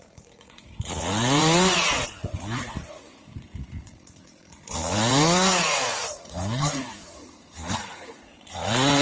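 Two-stroke chainsaw revved up and back down in repeated bursts while cutting up branches: three long runs at full throttle, about a second and a half each, with short blips of the throttle between them.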